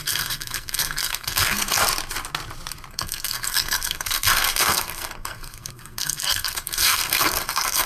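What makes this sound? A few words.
foil wrapper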